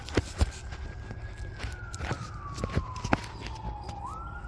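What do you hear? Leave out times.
Several sharp knocks of small wooden blocks being set and shifted on a cinder block and plank floor. Behind them a faint siren wails, rising and falling slowly.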